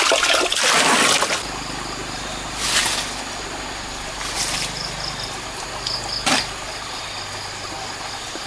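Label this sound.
water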